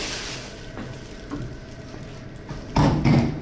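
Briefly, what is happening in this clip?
Plastic wrapping rustling as it is pulled off an ash vacuum, between sharp knocks and clunks of the vacuum's motor head and metal tank being handled and set on a table.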